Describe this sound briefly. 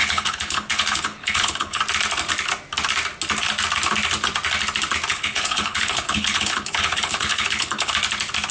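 Fast two-handed typing on a MOTOSPEED CK82 mechanical keyboard with blue switches: a loud, dense stream of sharp key clicks with a few brief breaks.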